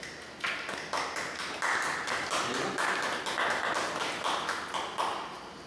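Hand clapping, a slightly irregular run of about four claps a second that echoes in the room and stops about five seconds in.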